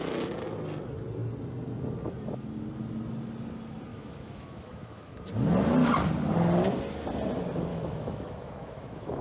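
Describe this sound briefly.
Ford Mustangs accelerating past one after another, their exhaust notes rising in pitch as they pull away.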